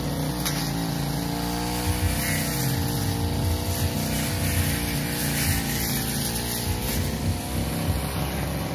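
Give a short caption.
Two-stroke backpack brush cutter (a 328-type engine driving a long 45 cm blade) running at cutting speed, its engine pitch wavering slightly as the blade works through grass and weeds. Short sharp ticks sound here and there over the steady engine note.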